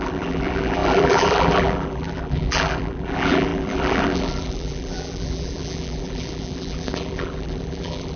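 Household handling noises: a few short scrapes and knocks in the first half, and another brief scrape near the end.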